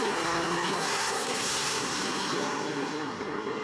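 Two small-tire no-prep drag cars launching side by side and accelerating hard at full throttle down the strip. The engine sound holds loud for about two seconds, then fades as the cars pull away.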